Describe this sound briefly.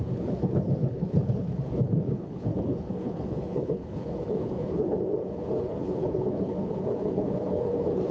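Cabin noise inside a Talent 2 electric multiple unit under way.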